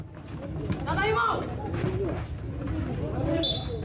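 Shouting voices of players and onlookers at a football match, with a single sharp knock about two seconds in and a brief high whistle tone near the end.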